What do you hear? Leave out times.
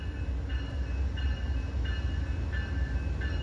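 Amtrak Silver Meteor passenger train arriving.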